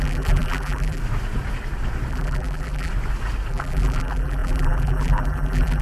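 Car driving, heard from inside: a steady low rumble of road and engine noise with wind noise over it, and a single thump about half a second in.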